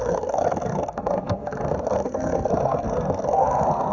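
Spinning reel's drag buzzing in a rapid, steady ratchet as a hooked carp pulls line off the spool. It swells near the end.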